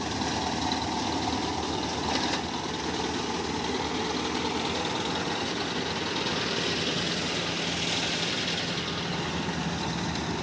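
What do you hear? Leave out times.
Kartar 4000 combine harvester running as it cuts wheat, its engine and cutting and threshing machinery heard up close as a dense, loud mechanical noise.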